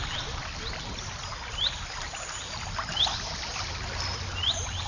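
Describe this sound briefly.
Creek water trickling steadily under a low rumble.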